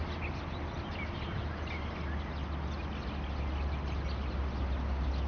南太麻里橋, Taimali Township - On the river bank
On the river bank, Traffic sound, Bird cry, The cry of the crown, The distant train travels through
Zoom H2n MS+XY